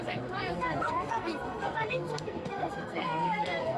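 Several players' voices calling and shouting on the pitch at once, overlapping, in a large indoor football hall.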